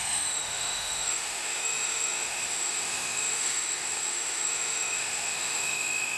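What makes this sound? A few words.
angle grinder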